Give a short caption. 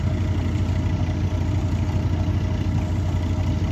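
Massey Ferguson 245 DI tractor's diesel engine running steadily under load, driving a groundnut thresher through its PTO, with the thresher's steady drone and a deep hum.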